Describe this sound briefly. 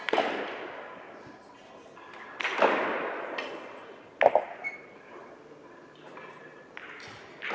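Russian pyramid billiard balls clacking against each other and against the cushions, a dozen or so sharp knocks scattered irregularly, each dying away in a short echo.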